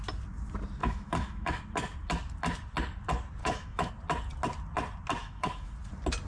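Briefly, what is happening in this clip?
Husqvarna hatchet chopping a hickory axe-handle blank.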